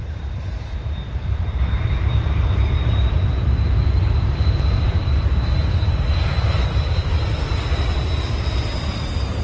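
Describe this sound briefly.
Twin-engine jet airliner passing low overhead on final approach, engines running with a deep rumble and a thin high whine.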